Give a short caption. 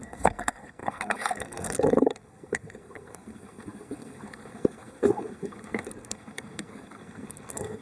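Muffled underwater water noise picked up by a submerged camera.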